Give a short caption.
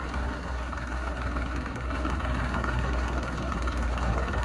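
Tractor diesel engine idling steadily.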